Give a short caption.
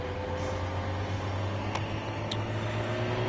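Motorcycle engine running steadily while riding along a road, its pitch climbing slowly as the bike gently picks up speed, with wind and road noise.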